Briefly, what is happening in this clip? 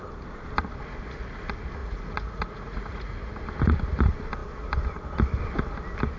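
Bicycle rolling along a rough towpath, heard through a bike-mounted camera: a steady rolling rumble with a faint buzz, broken by several sharp knocks from bumps.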